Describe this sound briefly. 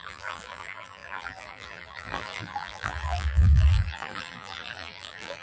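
Shallow, rocky creek trickling faintly over stones.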